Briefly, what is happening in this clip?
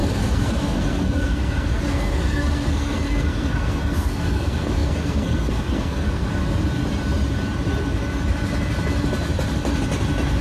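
Freight train cars rolling past: a steady rumble of steel wheels on rail, with wheel clicks over the rail joints. The passing cars are tank cars, gondolas and centerbeam flatcars loaded with lumber.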